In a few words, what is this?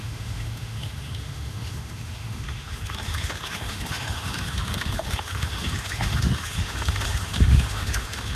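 trickling water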